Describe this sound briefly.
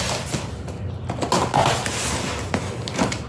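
A package being handled and opened, with scattered rustles and small clicks.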